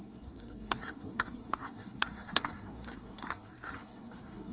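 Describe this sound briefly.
Metal spoon stirring thick chili mac with melting cheese in a metal skillet, clinking and scraping against the pan with a wet squelch. Scattered clicks run throughout.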